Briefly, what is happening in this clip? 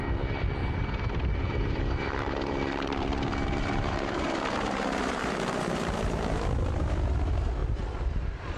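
Mil Mi-171S helicopter in flight: the five-blade main rotor chopping over the whine of its twin turboshaft engines, loud and steady throughout.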